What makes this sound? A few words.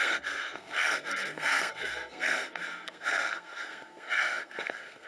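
breathing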